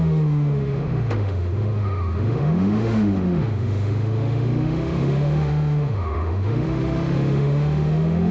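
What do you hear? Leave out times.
Audi Quattro A2 rally car's turbocharged five-cylinder engine, heard from inside the cabin, revving up hard and dropping back again and again as the car accelerates, lifts and shifts gear at speed.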